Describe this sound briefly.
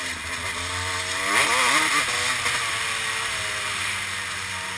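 Kawasaki dirt bike engine under hard riding.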